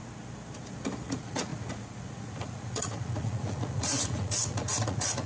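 A license plate bolt being threaded into a bumper nutsert and tightened, with a run of sharp clicks about three a second near the end, over a steady low hum.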